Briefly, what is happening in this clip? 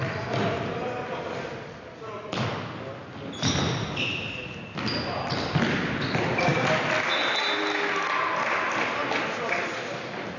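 Indoor futsal game: players shouting and calling to each other, with the ball being kicked and bouncing on the wooden hall floor in sharp thuds, all echoing in the large hall.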